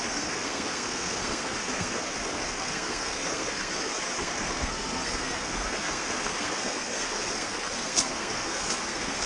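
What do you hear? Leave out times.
Shallow stream rushing steadily over rocks close to the microphone, with a few sharp clicks.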